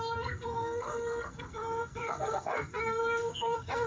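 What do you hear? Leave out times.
Native chickens clucking and calling.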